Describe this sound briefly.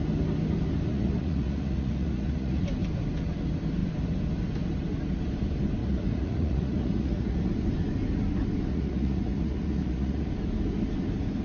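Steady low rumble inside the cabin of a Boeing 737-700, its CFM56-7 engines running at low power before the takeoff roll, with a faint steady hum coming and going.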